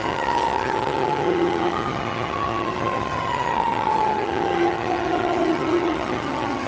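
Mitsubishi GTO VVVF inverter and traction motors of a JR 209 series 500-subseries train whining in several tones that fall steadily in pitch as the train brakes, over a low running rumble.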